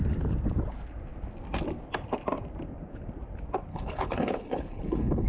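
Pliers clinking and clicking against a lure's hooks as they are worked out of a bluefin trevally's mouth on a plastic kayak deck, a scatter of irregular sharp clicks and knocks over a low wind rumble on the microphone.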